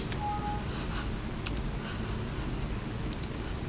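A few faint computer mouse clicks, spaced out over a low steady background hum.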